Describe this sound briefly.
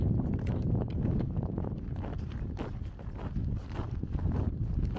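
Strong wind buffeting the microphone with a continuous low rumble, over a run of footsteps crunching on frozen snow.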